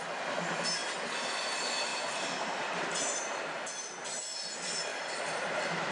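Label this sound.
train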